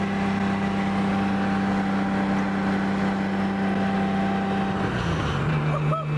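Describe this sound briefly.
Car engines running at speed on a street, heard from inside a following car: a steady engine drone.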